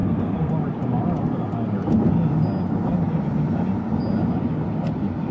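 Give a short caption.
Steady road and engine noise heard from inside a moving car's cabin, with indistinct voices underneath.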